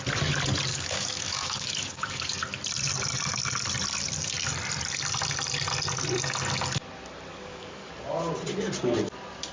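Tap water running and splashing into a metal basin of raw meat as the chunks are washed by hand. The water sound cuts off suddenly about six and a half seconds in.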